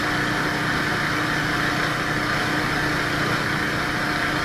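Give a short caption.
Pressure washer's gasoline engine running steadily.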